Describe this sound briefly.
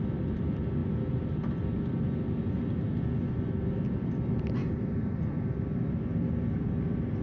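Airliner cabin noise from a window seat: the jet engines running steadily as the plane taxis, a constant hum with a few faint steady tones above it.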